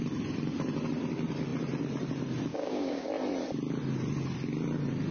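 Motor vehicle engine running steadily close to the microphone, its tone changing briefly about three seconds in.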